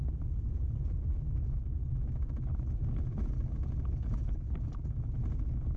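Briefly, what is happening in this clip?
Off-road vehicle driving on a sandy, gravelly dirt track: a steady low rumble of engine and tyres, with scattered small knocks and rattles.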